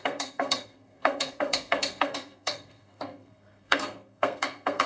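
Light hammer taps on a metal part, knocking it down into place on a round-column mill drill's head. The taps come in quick runs of several a second, with short pauses between runs.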